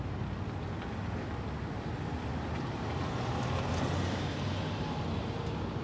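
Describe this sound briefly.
Steady low outdoor background rumble.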